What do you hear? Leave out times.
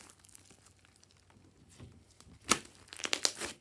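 Glossy slime being squeezed and kneaded by hand, giving irregular sticky clicks, crackles and pops in quick clusters.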